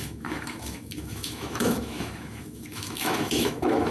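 Hands kneading soft bazlama bread dough in a plastic bowl: faint squishing and pressing, with a couple of short louder pushes about two seconds in and near the end.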